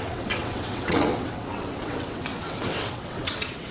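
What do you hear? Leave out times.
Mukbang eating by hand: wet squishing as fingers mix dal and rice, with lip smacks and chewing. Scattered short clicks run throughout.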